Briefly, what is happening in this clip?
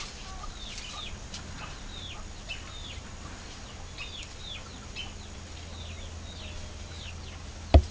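Outdoor birds: many small birds chirping constantly in short, quick downward notes.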